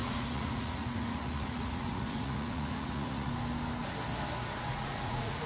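Steady hum of a warehouse store's refrigerated display cases and ventilation, with a low steady tone that cuts off abruptly about three and a half seconds in.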